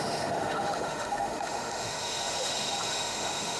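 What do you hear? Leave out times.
Scuba diver breathing through a regulator underwater: a hiss on each inhale alternating with a bubbling rush of exhaled air, cycling slowly over a few breaths. A faint steady hum lies underneath, with an occasional sharp click.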